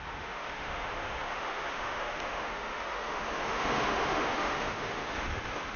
Soundscapes > Nature
Ocean Waves on Beach Rocks
Recorded with the Saramonic SR-Q2 in Placentia, Newfoundland and Labrador, Canada.
royalty, field, ocean, SR-Q2, free, nature, water, wind-sock, recording, field-recording, shore, waves, beach, Saramonic